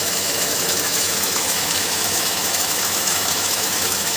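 Chicken, green capsicum and tomato-ketchup sauce sizzling steadily in a frying pan on the stove, with a constant hiss and faint crackles, as boiled spaghetti is added.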